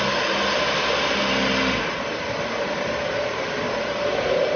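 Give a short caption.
Dyson Ball Animal 2 upright vacuum cleaner running over a hard floor, its motor whining at a steady pitch.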